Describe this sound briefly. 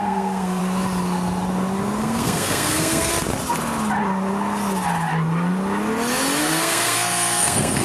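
Turbocharged Toyota 1JZ-GTE straight-six heard from inside the car, revving up and falling back again and again as it is driven hard, with stretches of loud rushing noise.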